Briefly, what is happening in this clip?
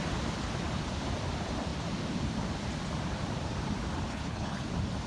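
Heavy surf from a rough sea breaking along a sand beach and against a rock breakwater: a steady rushing wash of waves with a deep low rumble.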